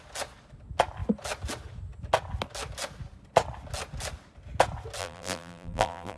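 Nerf Rival Hades spring blaster firing foam balls again and again: a sharp pop about every second and a quarter, six or so in all, each followed by one or two lighter clacks.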